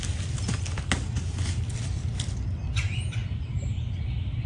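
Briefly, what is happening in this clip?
Loose pine needles and plastic bale wrapping crackling and rustling as a basenji puppy digs and noses into pine straw.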